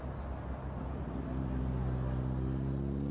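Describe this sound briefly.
Renault T truck's diesel engine pulling away, its pitch climbing steadily as it accelerates.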